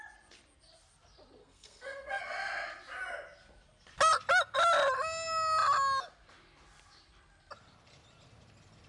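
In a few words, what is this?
rooster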